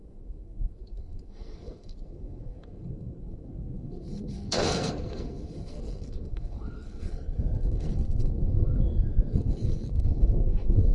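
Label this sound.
wind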